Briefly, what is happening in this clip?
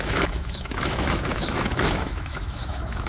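Plastic feed sack rustling and crinkling in bursts as harvested radishes are loaded into it by hand, with a few faint bird chirps.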